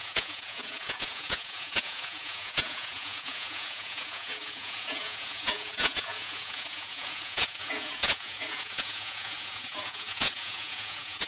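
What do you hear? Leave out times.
Sliced onions sizzling in hot oil with mustard seeds in a stainless steel kadhai, stirred and scraped around the pan with a spatula. A steady frying hiss with frequent sharp clicks.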